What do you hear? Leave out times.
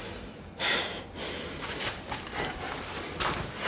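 Footsteps of a person walking slowly through a corridor, with rustling and handling noise.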